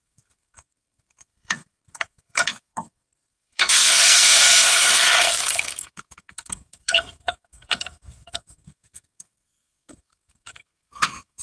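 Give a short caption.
Hand socket ratchet clicking on bolts, with clinks of tools on metal.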